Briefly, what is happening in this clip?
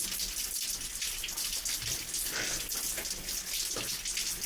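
Water trickling and dripping in a mine gallery: a steady, rapid patter of small drips and splashes.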